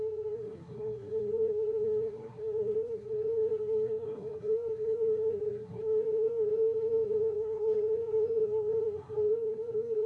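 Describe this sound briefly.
A single pure, steady mid-pitched note held by the concert band as a long drone, swelling and dipping slowly in loudness.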